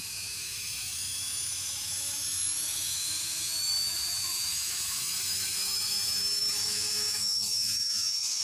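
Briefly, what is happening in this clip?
Align T-Rex 450 Pro electric RC helicopter spooling up.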